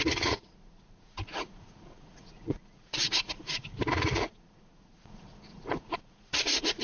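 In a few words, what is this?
kinetic sand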